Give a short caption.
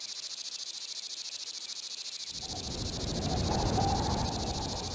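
An atmospheric soundtrack under title cards: a steady high hiss throughout.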